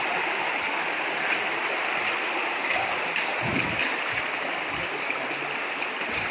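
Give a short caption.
A river's water rushing steadily, with a few dull low knocks.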